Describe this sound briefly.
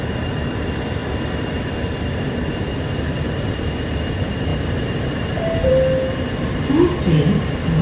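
Interior running noise of a Mumbai Metro MRS-1 train (Hitachi SiC inverter, PMSM traction motors) under way between stations: a steady rumble with a thin, steady high tone.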